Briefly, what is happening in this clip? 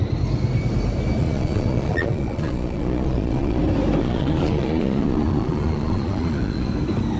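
Motor vehicle engine running steadily on the street.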